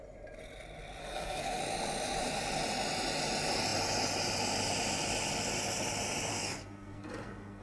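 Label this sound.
steam wand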